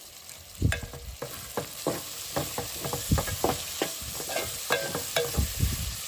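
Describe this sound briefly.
Dried squid pieces and onion-tomato masala sizzling in oil in a metal pot.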